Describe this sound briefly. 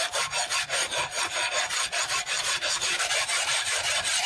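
Hand file rasping back and forth along the edge of a steel blade clamped in a bench vise, in quick, even strokes.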